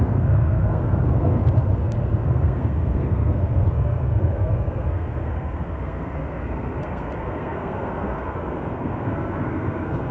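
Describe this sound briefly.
Boeing 757-200 jet engines at takeoff thrust.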